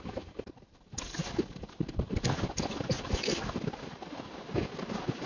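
Dry leaves and twigs crackling and rustling with scattered faint clicks, as a small fire of leaf litter and kindling is laid and lit by hand.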